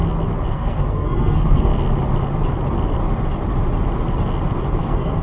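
Steady road and engine noise of a car cruising on a highway, heard from inside the cabin through a dashcam's microphone.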